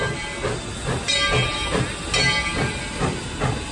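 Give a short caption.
Narrow-gauge steam locomotive working.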